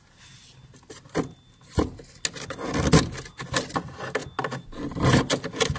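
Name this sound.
scraping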